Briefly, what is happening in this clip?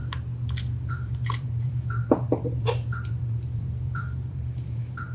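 Small clicks and knocks of screws and a screwdriver handled against a syringe pump's plastic housing and circuit board during reassembly, over a steady low hum.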